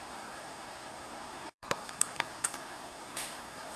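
Steady faint room hiss, broken by a short dropout in the sound a little under two seconds in, followed by a handful of sharp, irregular clicks of computer keyboard keys.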